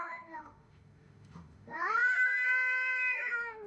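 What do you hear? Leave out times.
A grey cat giving long, drawn-out yowling meows: two calls.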